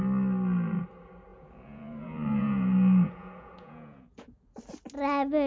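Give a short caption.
A run of animal sounds.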